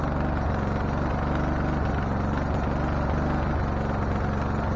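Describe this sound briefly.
Briggs & Stratton engine of a Husqvarna riding mower running continuously with a somewhat uneven note. The engine, which has a backfiring fault, is running reluctantly just after a hard start.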